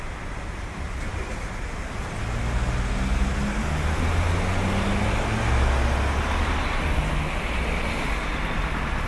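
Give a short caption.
City road traffic.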